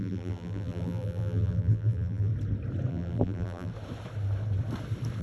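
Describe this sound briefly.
Wind buffeting the microphone as a steady low rumble.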